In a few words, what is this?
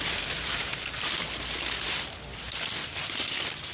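dry grass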